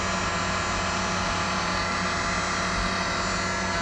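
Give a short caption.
A few clicks and knocks of small tools being handled.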